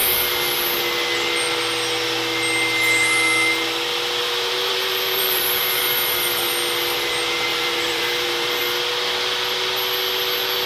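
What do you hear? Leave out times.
Portable table saw running and ripping a 45-degree chamfer along a wooden leading-edge strip, with a steady motor whine whose lower tone sags and recovers as the wood is fed through the blade.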